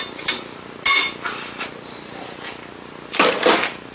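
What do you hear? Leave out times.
Steel parts and tools being handled and set against a lathe's milling-attachment vise and chuck: a few scattered metallic clinks and knocks.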